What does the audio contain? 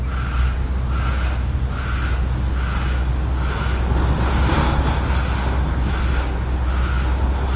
Soundscapes > Urban
A recording of a construction vehicle moving around a site.
ambience, field, recording